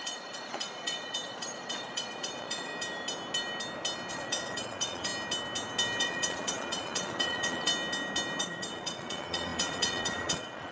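Railroad grade-crossing bell ringing in rapid even strikes, about four to five a second, while the crossing gates lower for an approaching train. It cuts off suddenly near the end, once the gate arms are down.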